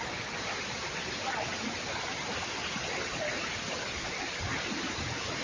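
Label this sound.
waterfall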